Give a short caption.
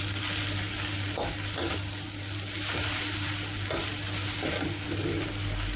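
Rice noodles and vegetables stir-frying in a steel wok: a steady sizzle, with frequent sharp clicks and scrapes as the spatula and chopsticks strike and toss against the metal pan.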